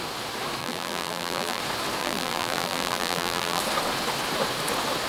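A small mountain stream running over rocks in a shallow cascade: a steady rush of water.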